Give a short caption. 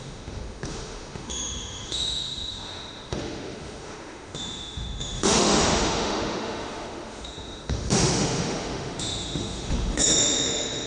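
Boxing gloves hitting focus mitts.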